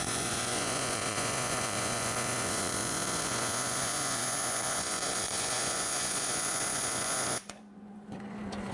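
MIG welding arc on steel plate, running steadily for about seven and a half seconds as the new mower-deck shroud is welded in place, then cutting off suddenly. A low steady hum remains after the arc stops.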